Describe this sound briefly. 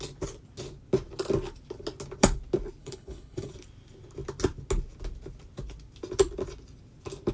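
Pieces of a 300-piece 3D jigsaw puzzle being handled and pressed into place on a tabletop.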